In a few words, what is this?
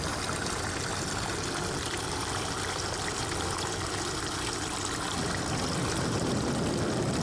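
water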